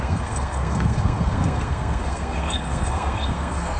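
Distant M62 diesel locomotive's two-stroke V12 engine, a low uneven throbbing rumble as it approaches with its train. A few faint bird chirps sound over it.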